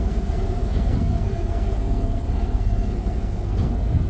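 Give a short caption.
Harbour ferry's engine running steadily under way, a low rumble with a few steady hum tones, mixed with wind rumble on the microphone.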